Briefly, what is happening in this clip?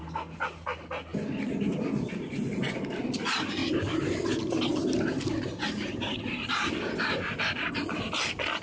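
Alaskan huskies panting close by, with short scuffing clicks mixed in.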